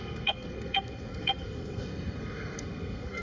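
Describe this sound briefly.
Fare machine beeping with each button press as fare is added to a Clipper card.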